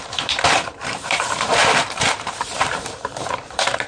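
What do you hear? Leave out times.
A clear plastic bead storage box being handled and moved about: irregular plastic clicks and knocks with stretches of rustling.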